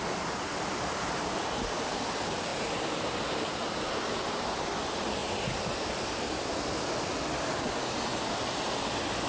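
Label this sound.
waterfall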